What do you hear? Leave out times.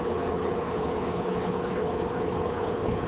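Steady rumble of a light-rail car heard from inside the passenger cabin, with a constant hum running through it.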